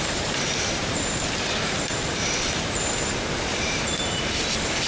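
A utensil stirring pasta in a camp pot, clicking sharply against the pot about two seconds in and again near the end. Faint brief high chirps sound over a quiet outdoor background.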